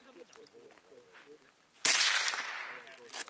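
A single rifle shot about one and a half seconds in, its report and echo dying away over about a second, followed by a few short sharp clicks.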